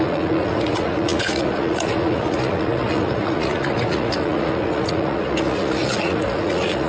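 Gorilla chewing food, with irregular crunching clicks, over a steady low hum.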